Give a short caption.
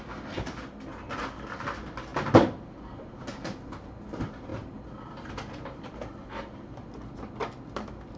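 Trading card boxes and packaging being handled at a table: scattered taps, knocks and light rustling.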